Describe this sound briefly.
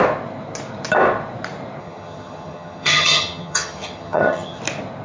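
Irregular clinks and knocks of a stick blender's head tapped against a glass mixing bowl and scraped with a metal utensil to clear off creamed butter batter.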